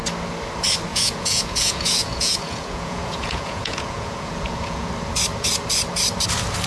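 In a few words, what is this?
spray paint can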